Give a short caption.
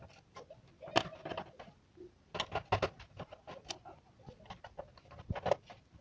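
Irregular small clicks and scrapes of a screwdriver picking at a TV's thin plastic backlight reflector sheet.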